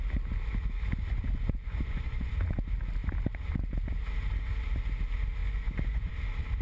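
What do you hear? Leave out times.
A 2001 Subaru Impreza 2.5RS's flat-four engine driven hard over a muddy dirt rallycross course, heard from a camera on the car's outside. It is a loud, rough rumble with many short knocks.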